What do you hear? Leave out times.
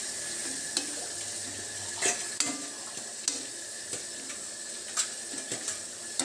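A metal ladle stirring pork hocks in adobo sauce in a metal wok, clinking and scraping against the pan at irregular moments, over a steady sizzle from the hot pan.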